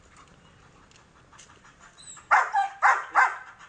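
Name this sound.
dog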